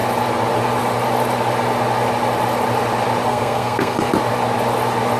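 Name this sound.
wooden spoon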